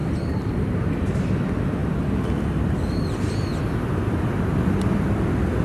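Small birds chirping in short, high calls over steady outdoor background noise. There are a couple of calls near the start and a quick cluster about two and a half seconds in.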